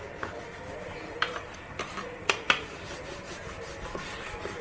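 Rolling pin rolling out a small ball of dough into a long strip: faint rubbing, with a few light clicks, one about one and a half seconds in and two close together past the middle.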